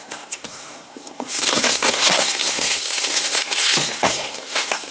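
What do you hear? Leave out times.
Plastic shrink wrap on a cardboard kit box being slit with a hobby knife and torn off, crinkling and tearing in scattered bursts.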